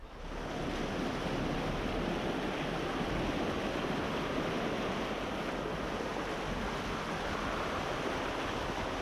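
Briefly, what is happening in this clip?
Steady rushing noise of wind over the microphone of a camera mounted outside a Jeep Wrangler Rubicon, mixed with its 35-inch tyres rolling over a dirt trail as it drives along.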